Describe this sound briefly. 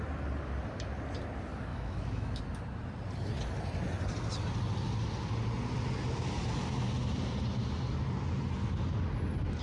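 Steady road traffic on a highway.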